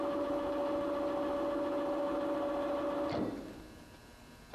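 Electric motor of a Blanchard 20-36 rotary surface grinder's power head raise and lower, humming steadily. A little past three seconds in it stops with a clunk and the sound falls away. Near the end a sharp click restarts it with a slightly different hum.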